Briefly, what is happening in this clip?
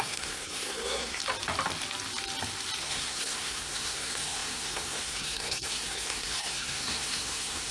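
Minced meat and diced onion sizzling in butter and oil in a non-stick frying pan, while a wooden spoon breaks up and stirs the meat with scattered light knocks and scrapes against the pan.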